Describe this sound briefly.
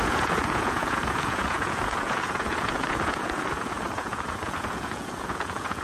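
Wind rumbling and buffeting on the microphone of a moving motorbike, with the road and engine noise of the ride underneath.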